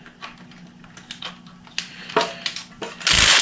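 DeWalt cordless driver running in one short, loud burst near the end, backing out an exhaust manifold bolt on a Jeep 4.0-litre inline-six. A few faint clicks come before it.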